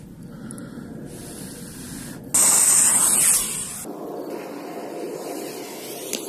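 Fuse of a Funke Tuono Gold 20 firecracker catching and hissing loudly for about a second and a half as it sprays sparks, then going on as a quieter hiss. A single sharp click comes near the end.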